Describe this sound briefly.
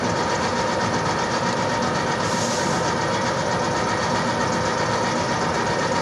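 VL80K electric locomotive standing at a stop with its auxiliary machines and blowers running: a steady hum with a held whine.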